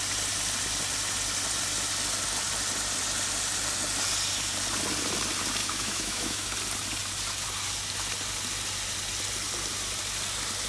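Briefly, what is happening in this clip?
An engine running steadily with a low hum, under the rush of wet grout pouring out of a pump hose nozzle into concrete block cores.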